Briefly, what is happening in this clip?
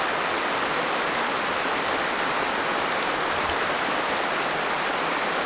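Steady rushing of flowing river water.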